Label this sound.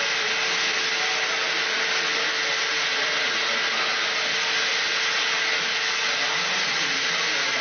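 vacuum forming machine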